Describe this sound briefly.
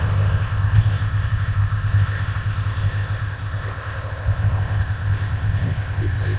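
Ford F-350's 7.3-litre Power Stroke V8 turbodiesel running as the truck slides around on snow.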